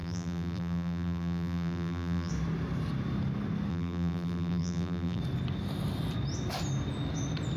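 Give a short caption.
Cats crunching dry kibble, heard as scattered small clicks over a steady low rumble.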